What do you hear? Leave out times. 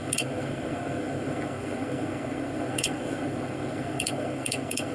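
Computer mouse clicks: about a dozen short, sharp clicks at irregular intervals, some in quick pairs, over a faint steady background hum.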